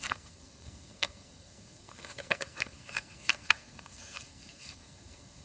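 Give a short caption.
Clear plastic blister packaging on a cardboard backing card crackling and clicking as it is handled and turned over. Two single clicks come first.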